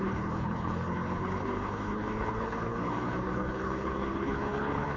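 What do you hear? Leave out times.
Ducati Panigale 899's L-twin engine heard onboard at track speed, revving up and down through the gears.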